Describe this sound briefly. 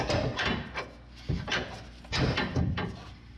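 Irregular metal clinks and knocks as a bolt is worked through a plow mounting bracket on the truck frame.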